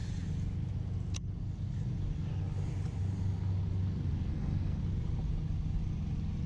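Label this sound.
boat engine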